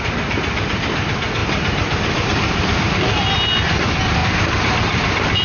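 Road traffic noise, a steady rumble and hiss that grows louder about halfway through as vehicles pass. Two short high beeps sound, one about three seconds in and one near the end.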